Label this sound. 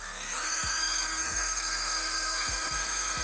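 power drill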